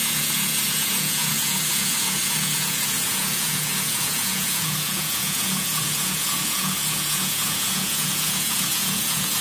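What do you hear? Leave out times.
Computerised hook-and-eye tape sewing machines with Juki sewing heads and vibratory bowl feeders running, a steady mechanical hum.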